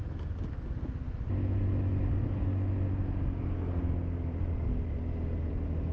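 Motor scooter engine running on the move, with road noise. About a second in, the engine gets louder and then eases off slowly.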